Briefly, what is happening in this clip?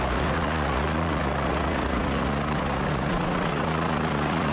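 Helicopter's engine and rotor running steadily in flight: a constant hum of several low tones over an even rush. It is carrying a slung bucket of water, near the top of its power at about 1200 pounds.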